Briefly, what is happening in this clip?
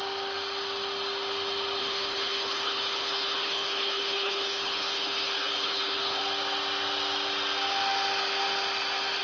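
CNC wood router machining, its spindle giving a steady high whine over the steady hiss of the dust collector and the vacuum hold-down pump, all running together.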